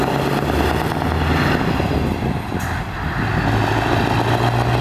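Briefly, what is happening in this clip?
Scania 164 L 480 tractor unit's V8 diesel engine running as the truck drives past, the engine note shifting up and down in steps.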